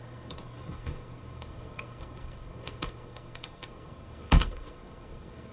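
Scattered single clicks of a computer keyboard and mouse, with one louder key press about four and a half seconds in, over a faint steady low hum.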